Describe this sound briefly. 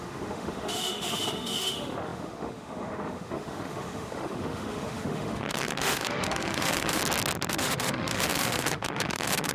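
Road traffic heard from a moving vehicle.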